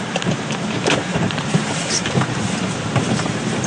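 Inside a car driving on a rain-soaked road: a steady rumble of engine and tyres on the wet road, with a few sharp clicks and knocks.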